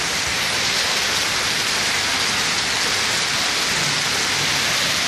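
Hail and heavy rain falling on a tiled rooftop terrace, a steady loud hiss. Just before the end a low rumble of thunder sets in.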